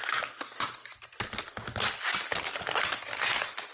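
Paperboard packaging crinkling and rustling in irregular crackles as a headset box is pulled open by hand.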